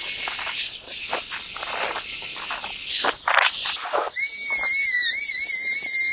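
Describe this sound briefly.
Rotary tool with a sanding drum grinding and polishing a steel hammer head held in a vise.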